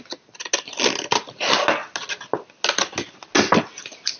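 Small scissors snipping through pink construction paper in short, irregular cuts, with the paper rustling as the sheet is turned; the sharpest snips come near the end.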